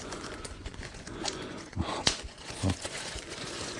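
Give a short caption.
Clear plastic packaging bag crinkling and rustling as it is handled and unwrapped, with a few sharp clicks.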